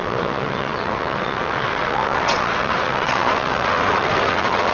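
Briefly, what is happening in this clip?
Train noise at a railway station: a steady rushing sound that swells to a peak and fades away again, with a couple of sharp metallic clicks.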